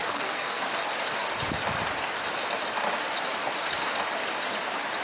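Water pouring steadily from a hose into a stainless steel sink, a continuous splashing run with small drips and ticks, starting a moment in.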